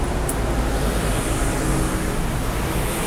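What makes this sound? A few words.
traffic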